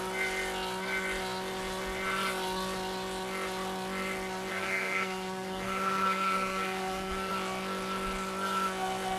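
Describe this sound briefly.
Small 25.4 cc two-stroke chainsaw engine running steadily at high revs during its break-in, a constant high-pitched drone.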